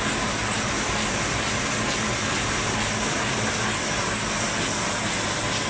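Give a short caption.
Viola adult diaper production machine running: a steady, dense mechanical whir and clatter from its rotating drums, rollers and web conveyors, with a low steady hum underneath.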